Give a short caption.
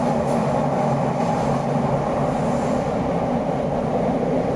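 TRTA (Tokyo Metro) 7000 series subway train running at speed, heard from inside the car: a steady rumble of wheels, running gear and its Hitachi traction motors.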